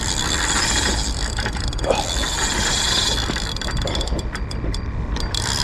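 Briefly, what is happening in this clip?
A fishing reel being cranked to bring in a hooked fish.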